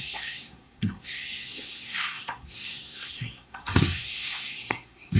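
Hands sliding over the plastic cover film of a diamond painting canvas to smooth it flat: a soft rustling hiss, broken by a few low thumps as the palms press down.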